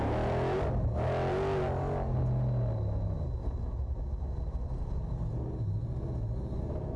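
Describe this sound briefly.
Audi V8 engine of an off-road special race car heard from inside the cockpit at race pace, the revs climbing and dropping again and again with throttle and gear changes. Several short bursts of noise cut through as the car crosses rough ground.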